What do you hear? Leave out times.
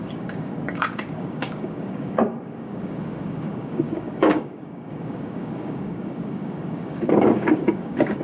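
Scattered light clicks and clinks from handling a small lipstick tube and a wristwatch, over a steady low hiss.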